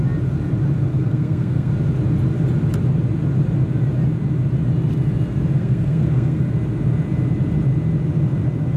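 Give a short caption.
Steady deep roar of a Boeing 747-400's Pratt & Whitney PW4000 turbofans and the rushing air, heard inside the cabin over the wing as the airliner climbs out after take-off, with a faint high whine above it.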